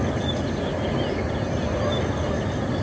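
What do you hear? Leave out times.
Steady low outdoor rumble, with a few faint, high bird chirps over it.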